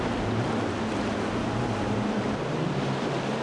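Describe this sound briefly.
Surf and wind noise over the single Yamaha 250 hp outboard of a Boston Whaler center console running through choppy water. The engine pitch steps up and down.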